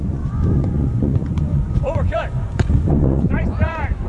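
Wind rumbling on the microphone through a beach volleyball rally. A sharp slap of the ball being hit comes a little under three seconds in, and players give short shouted calls around it.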